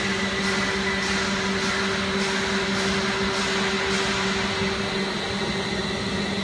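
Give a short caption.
Cheese-ball puff extruder line running: a steady motor hum with a high whine.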